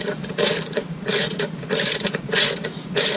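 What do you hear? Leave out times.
Ratchet wrench clicking in repeated back-and-forth strokes as a nut is tightened down.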